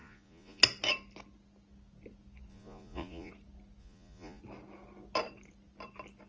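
Metal fork clinking against a ceramic bowl a few times, sharpest about half a second in, between quiet slurping and chewing of noodles. A faint steady hum runs underneath.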